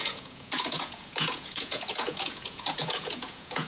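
Typing on a computer keyboard: an irregular run of keystroke clicks that starts a little under a second in.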